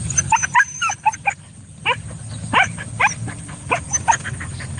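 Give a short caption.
Dogs giving a quick run of short, sharp yips and barks while hunting at a burrow among rocks. This is over a steady low rumble that carries on after the yips stop.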